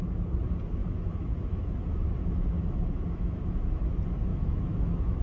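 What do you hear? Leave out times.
Car driving along a road, heard from inside the cabin.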